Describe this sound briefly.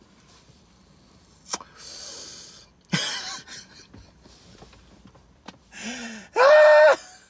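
A man eating KFC Secret Recipe Fries.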